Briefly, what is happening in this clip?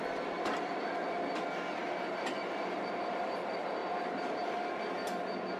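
EWS Class 66 diesel locomotive, with its EMD two-stroke V12 engine, running steadily as it hauls a train of coaches slowly past, with a few light clicks of wheels over rail joints.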